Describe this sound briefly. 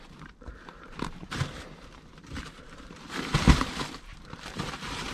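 Crinkling and crackling of an old, collapsed aluminium-foil flexible duct being pulled off a ventilation unit's intake. It goes in irregular rustles.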